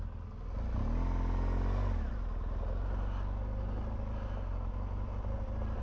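Adventure motorcycle engine under way on a gravel lane. The revs dip briefly, rise about half a second in, drop off, then run steadily.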